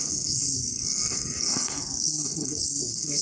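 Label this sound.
insects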